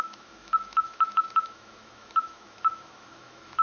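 LG T565 mobile phone's keypad beeping as a phone number is dialed: nine short beeps all at the same pitch, six in quick succession in the first second and a half, then three more spaced out.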